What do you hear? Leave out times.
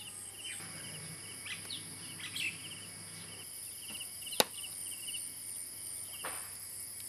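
Large curved knife chopping raw chicken on a wooden tree-stump block.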